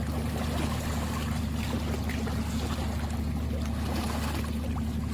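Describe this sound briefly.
A steady low engine drone that holds one pitch throughout, under a constant hiss.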